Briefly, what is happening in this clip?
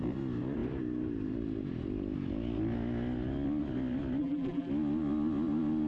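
Motorcycle engine heard onboard at close range on a track lap, its pitch climbing and dropping again and again as it accelerates, shifts and slows for corners.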